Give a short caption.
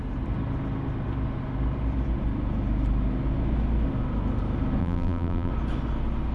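Mercedes-Benz Citaro G C2 articulated diesel bus heard on board.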